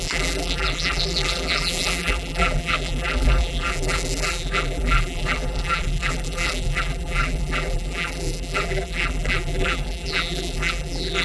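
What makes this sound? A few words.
animal call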